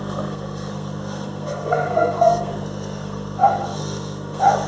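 Steady low electrical hum, with a few short faint yelps, like a distant dog, about a second apart in the second half.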